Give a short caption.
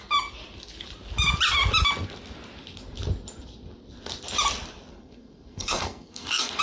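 A dog's duck squeaker toy squeaking in repeated short bursts as the puppy bites and chews it.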